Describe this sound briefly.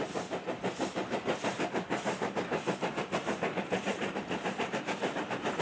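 LMS Stanier 8F 2-8-0 steam locomotive No. 48624 working a passenger train past.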